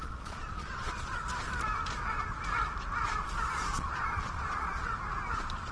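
Crows cawing, a dense, unbroken chorus of calls.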